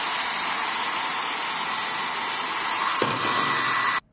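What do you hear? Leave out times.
Nova NHP-8100/05 1200 W foldable hair dryer running with a steady rush of blowing air and a faint whine.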